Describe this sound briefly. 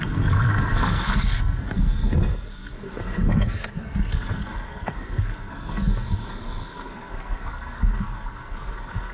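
Scuba regulator breathing underwater.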